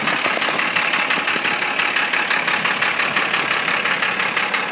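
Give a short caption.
1992 Ford F700 box truck's diesel engine idling steadily.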